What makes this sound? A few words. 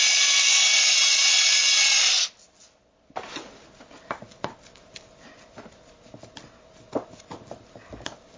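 kitchen appliance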